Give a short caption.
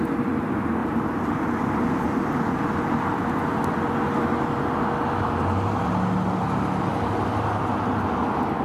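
Steady outdoor roar of airport and road traffic, even in level throughout, with faint steady whining tones that come and go.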